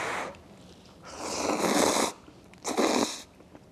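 A person blowing on hot cup ramen noodles held up on chopsticks and slurping them in: three breathy bursts, the middle one about a second long and the loudest.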